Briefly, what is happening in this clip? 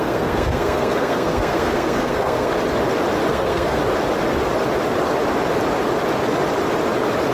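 Shallow river running over and around rocks: a steady, even rushing of water.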